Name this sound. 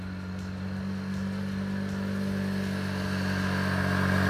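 scooter engine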